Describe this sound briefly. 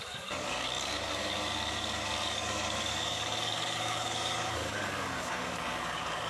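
Tractor diesel engine running.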